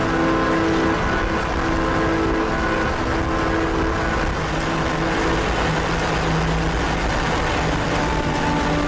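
Car driving at highway speed, heard from inside the cabin: steady road and wind noise with a low engine hum.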